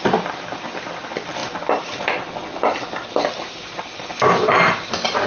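Chopped vegetables being tipped from a plate into a pot of simmering soup: scattered clinks and knocks of the plate and a utensil against the pot, the loudest cluster near the end.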